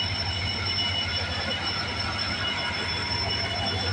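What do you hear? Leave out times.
Freight train rolling slowly past with its steel wheels squealing on the rails.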